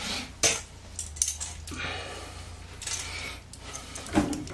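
Light metallic clinks and rattles of hand tools and electrical outlets being handled: needle-nose pliers, a screwdriver and duplex receptacles with metal mounting straps, a few separate clicks spread through, over a faint low hum.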